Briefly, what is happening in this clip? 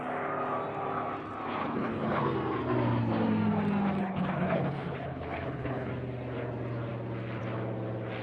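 Hawker Sea Fury T.20's Bristol Centaurus 18-cylinder sleeve-valve radial engine and propeller in flight.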